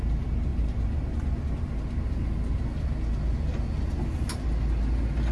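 Steady low rumble of an intercity bus's engine and running gear, heard from inside the cabin as it moves slowly. A single sharp click sounds about four and a half seconds in.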